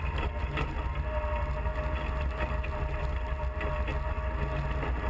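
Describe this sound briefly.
Off-road kart's engine running steadily at driving speed on a rough gravel road, with frequent small rattles and knocks from the bumpy ride.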